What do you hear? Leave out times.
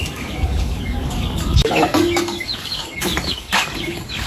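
Chicks peeping over and over in short, high, falling chirps, with a few sharp knocks scattered through.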